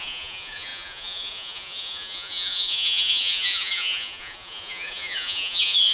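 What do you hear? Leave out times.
Several songbirds singing and calling at once in a continuous chorus of quick, high chirps and trills.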